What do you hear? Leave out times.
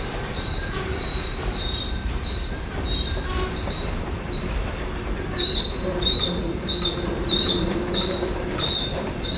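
Covered hopper cars of a freight train rolling past on jointed track, wheels rumbling on the rails.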